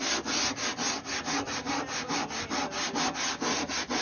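Green Scotch-Brite scouring pad scrubbed back and forth on a rusted steel car fender panel wetted with Coca-Cola, to scour off the rust. It goes as quick, even rasping strokes, about five a second.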